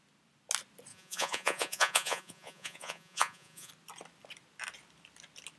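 Latex modelling balloon (a 160) squeaking and creaking in the hands as its pinch-twisted feather clusters are pressed into line: a quick run of short rubbery squeaks starting just under a second in, thinning out in the second half.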